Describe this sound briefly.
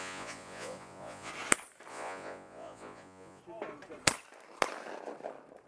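Shotguns firing at clay targets on a trap line.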